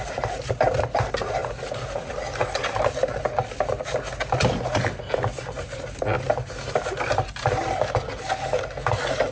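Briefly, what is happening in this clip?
Handling taps and light clicks on plastic and rubber.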